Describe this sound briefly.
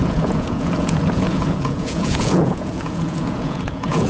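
Bicycle ridden over a bumpy dirt forest trail, picked up by an action camera riding along: a constant low rumble of tyres and jolts with frequent rattling knocks and a few harder clattering bumps, and wind buffeting the microphone.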